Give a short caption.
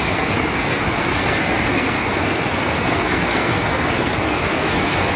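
Muddy wadi floodwater spilling over a weir and rushing downstream: a loud, steady rush of water with no let-up.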